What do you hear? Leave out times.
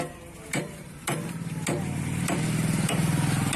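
Hammer blows on a steel bar set against the bucket pivot pin of a JCB 3DX backhoe.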